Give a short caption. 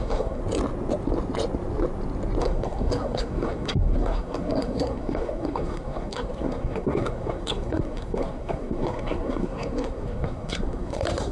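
Close-up crunching and chewing of crisp raw green mango, with a sharper, louder bite every so often.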